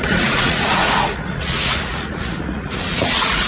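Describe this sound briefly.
Soft hissing rubs of hands sliding over a wooden tabletop while the speaker and cables are laid out, in three short stretches.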